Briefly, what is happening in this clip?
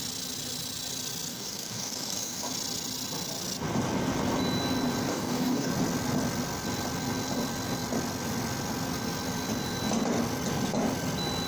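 Fiber laser marking machine deep-engraving aluminum: a steady high hiss over the hum of the machine.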